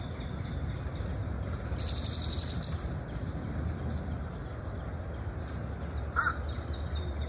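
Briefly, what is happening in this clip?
Wild birds calling.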